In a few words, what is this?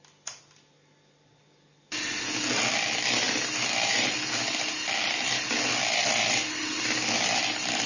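hand mixer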